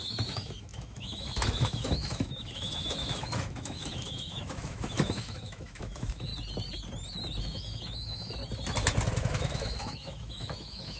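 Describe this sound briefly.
Racing pigeons moving about in a loft: repeated bursts of wing flapping and feathers clattering as birds jostle and take off.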